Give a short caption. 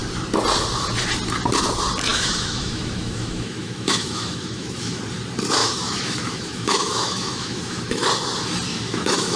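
A tennis rally.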